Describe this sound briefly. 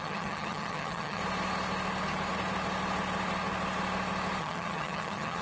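A steady engine-like hum, as of an engine idling, holding an even pitch throughout.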